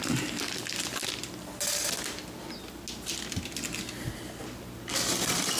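Packaging being handled: plastic bags crinkle, then a hand rummages through styrofoam packing peanuts. The rustling comes in short bursts, pauses in the middle, and is thickest near the end.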